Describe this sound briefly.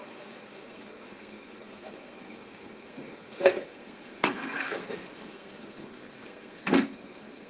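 A metal spoon knocks and scrapes against a pan of hot oil as fried besan-onion badi are turned and lifted out. Several sharp, unevenly spaced clinks sound over a steady hiss of frying.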